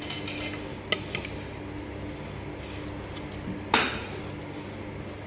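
Metal spoon moving through a bowl of soup with soft squishing of the food, knocking against the ceramic bowl once lightly about a second in and more sharply about four seconds in, over a steady low room hum.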